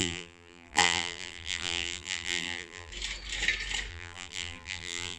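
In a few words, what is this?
dog food bowl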